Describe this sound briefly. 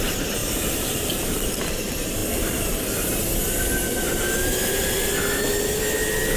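A rental go-kart running at speed, its motor giving a steady whine that rises and falls in pitch as it speeds up and slows for corners, over a rushing noise.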